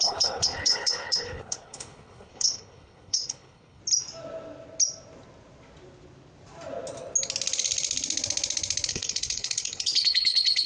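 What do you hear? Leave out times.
Fischer's lovebird in the long 'ngekek' trill.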